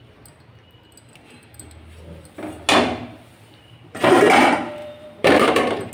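Steel ladle scraping around the inside of a kadai, ladling out the last of the curry: three rough scraping strokes and a short fourth, the loudest a little over three and a half seconds in.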